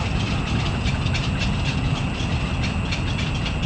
Next to the ecological pool, Bird sounds, Voice traffic environment
Zoom H2n MS+XY+Sptial audio
Taipei City, Taiwan, 17 August 2016, ~20:00